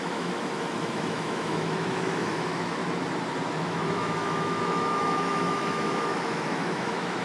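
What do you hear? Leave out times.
São Paulo Metro train standing at the platform, its onboard equipment running with a steady hum made up of several held tones.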